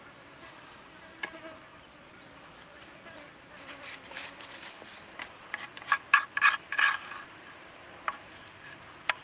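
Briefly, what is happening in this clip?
Steady buzzing of insects.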